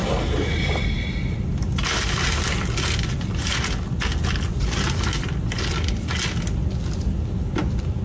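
Gloved fingers sifting and picking through dry, hard-clumped worm castings on a wire-mesh sifter screen: scattered light crackles and scrapes. A steady low hum runs underneath.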